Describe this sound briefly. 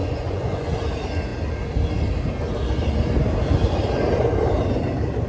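Norfolk Southern double-stack intermodal freight cars rolling past close by.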